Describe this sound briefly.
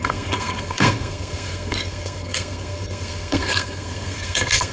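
Plastic LEGO bricks clicking as they are handled: pressed onto a model and picked up off a tabletop. A few scattered sharp clicks.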